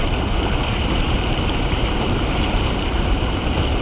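Steady rush of turbulent river water pouring out below an open dam spillway.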